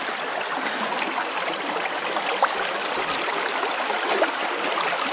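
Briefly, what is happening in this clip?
Shallow rocky stream running steadily over stones, heard close by, with a few faint ticks.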